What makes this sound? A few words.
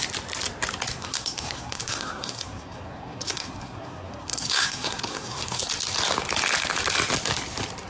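booster pack wrapper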